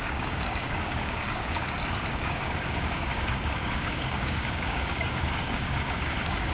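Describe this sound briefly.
Steady low outdoor rumble.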